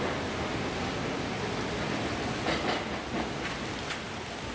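A steady rushing noise, with a few faint short sounds about three and four seconds in.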